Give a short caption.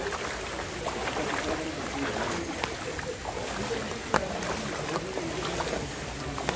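Floodwater sloshing and splashing as someone wades through a flooded lane, with irregular sharp splashes over a steady watery wash. Faint voices in the background.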